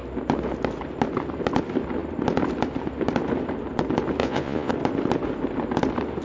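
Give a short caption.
Aerial fireworks bursting in volleys of sharp bangs and crackles.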